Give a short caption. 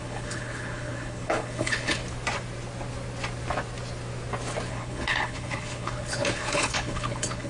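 Scattered light metallic clicks and clinks of small parts and tools being handled on a workbench.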